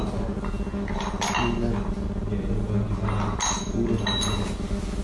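A few short metallic clinks, each ringing briefly, the loudest about two-thirds of the way through: a dumbbell's metal plates and collars knocking together as it is lifted during seated curls. A low steady hum runs under them.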